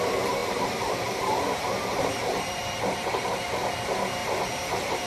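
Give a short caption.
Monoprice Select Plus 3D printer printing: the motors whine in shifting pitches as the print head moves back and forth, over the steady hiss of its cooling fans.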